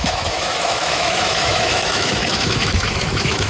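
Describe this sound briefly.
Model Deltic diesel locomotive and its coaches running along garden railway track.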